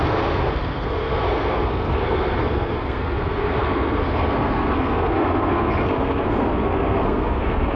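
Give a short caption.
Airbus A321-213 jet airliner at takeoff thrust, its CFM56 turbofans roaring with a high whine.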